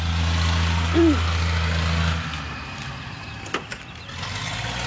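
Truck engine idling with a steady low hum that drops away about halfway through. There is a brief low vocal sound about a second in and a single sharp click a little later.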